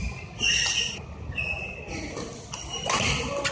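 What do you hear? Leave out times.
Badminton rally in a large hall: rackets striking the shuttlecock.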